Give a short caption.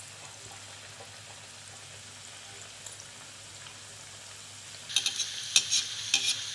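Gulab jamun balls deep-frying on a low flame in hot ghee: a steady soft sizzle with a few small pops.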